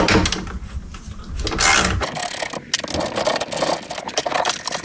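Ratchet wrench with a 3/8 socket clicking rapidly as it backs out the bolts holding a car stereo in the dash, mixed with some rubbing and scraping.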